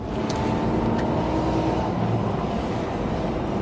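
Truck engine and road noise heard from inside the cab while driving, a steady drone with a low hum.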